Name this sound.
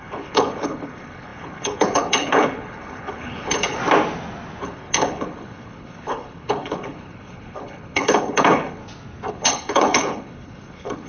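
ratchet wrench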